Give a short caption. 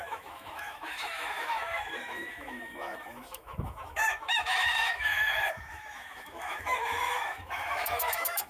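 Several gamefowl roosters crowing over one another, with clucking between the crows.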